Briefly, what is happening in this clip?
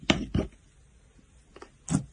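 Slime being handled: an irregular run of short, sharp pops and clicks.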